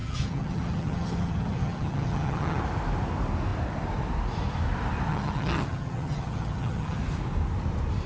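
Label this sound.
traffic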